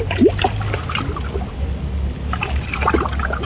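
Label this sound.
water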